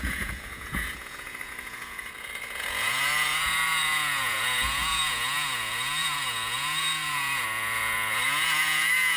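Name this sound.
chainsaw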